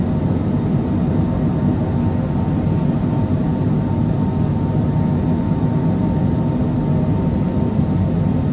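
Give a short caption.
Steady drone of a Boeing 767's jet engines heard from inside the passenger cabin.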